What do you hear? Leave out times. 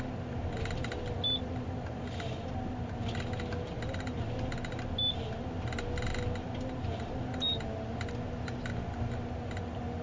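John Deere 1170G harvester heard from inside its cab, its diesel engine and hydraulics running steadily while the harvester head works a felled spruce, with scattered knocks. Five short high beeps from the machine's on-board computer sound over the drone.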